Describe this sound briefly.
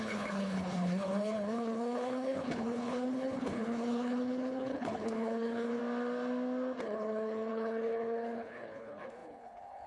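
Two rally cars racing past in turn, engines at high revs. The first climbs through several gearshifts.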